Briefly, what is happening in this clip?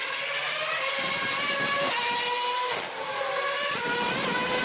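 Formula One cars' 2.4-litre V8 engines running at high revs as they accelerate past, pitch climbing and stepping down at each upshift, loud throughout.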